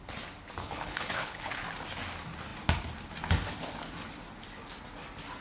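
Two young dogs scuffling over a football on tiles, their paws scrabbling and clattering, with two sharp thumps about two and a half seconds in.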